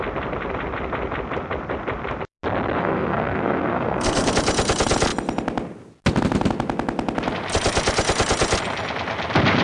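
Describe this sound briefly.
Loud, harsh rapid-fire rattling, like automatic gunfire, edited into abrupt sections that cut off and restart. Some sections are brighter and some heavier in the low end.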